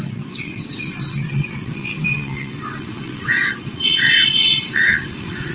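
Birds chirping in short repeated calls, with a brief fast trill about four seconds in, over a low steady rumble.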